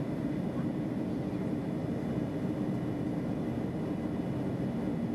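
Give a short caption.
Steady engine and airflow roar of a Boeing 737-500 in flight, heard inside the cabin at a window seat beside its CFM56-3 turbofan, with a faint steady high whine.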